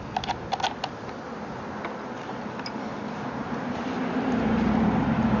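A few small metallic clicks in the first second as the mirror screw and parts are handled, then a passing motor vehicle's engine hum and road noise growing steadily louder over the last few seconds.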